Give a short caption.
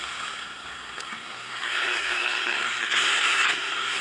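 Static hiss and crackle from the speaker of a small 11-band portable shortwave radio being tuned across a shortwave band with no station coming through.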